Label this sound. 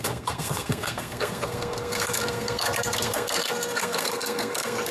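metal parts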